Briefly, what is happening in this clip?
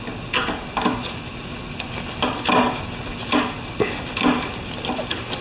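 About a dozen small, sharp, irregularly spaced clicks of a screwdriver and wire connectors working the terminal screws of a compressor pressure switch as it is wired up.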